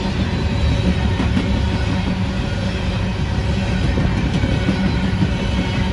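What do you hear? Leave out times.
Freight train of open-top hopper cars rolling past: a loud, steady rumble of steel wheels on the rails.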